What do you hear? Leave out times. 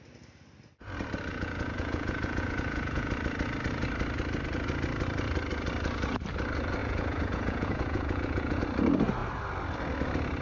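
Trail motorcycle engines revving up and down over and over, the throttle opened and closed repeatedly.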